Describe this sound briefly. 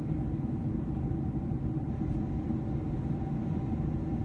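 Cabin noise of a Boeing 747-400 in flight, heard from a window seat over the wing: a steady, loud rush of airflow with the engines' constant low hum underneath.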